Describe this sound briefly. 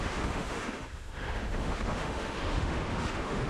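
Skis scraping and carving through soft spring corn snow.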